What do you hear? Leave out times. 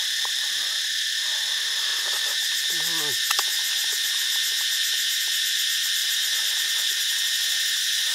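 Steady, high-pitched chorus of forest insects droning without a break, with a few faint brief sounds over it.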